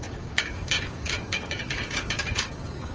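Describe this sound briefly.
Irregular metallic clicks and rattles of a bicycle chain being worked off the rear sprocket by hand.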